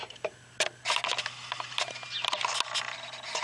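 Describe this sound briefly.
Outdoor ambience with small birds chirping in short calls, broken by many sharp clicks and ticks scattered irregularly through it.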